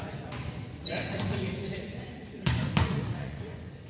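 A volleyball thudding several times in a large echoing gym, the loudest pair of thuds near the end, with voices in the background.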